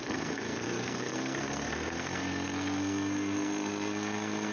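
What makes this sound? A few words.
model airplane engine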